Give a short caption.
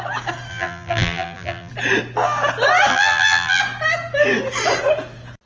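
People laughing hard in repeated bursts.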